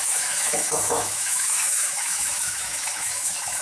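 Ground onion-tomato paste sizzling as it is spooned into hot oil and ghee in a kadhai, a steady high hiss, with one sharp knock about a second in.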